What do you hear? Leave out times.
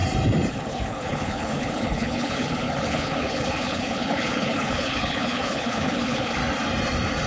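Airbus Helicopters AS355N Ecureuil 2 twin-turbine helicopter starting up: a turbine whine rising slowly and steadily in pitch as the engine spools up, over a steady rushing noise.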